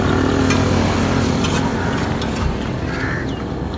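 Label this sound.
motorcycle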